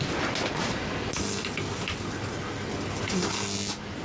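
High-voltage neon sign transformer switched on at about 10 kV, humming, with the voltage discharging over a mains-tester safety screwdriver: a sizzling hiss of corona and arcing comes in two bursts, one about a second in and a louder one near the end. The sound is the screwdriver's insulation breaking down under the high voltage.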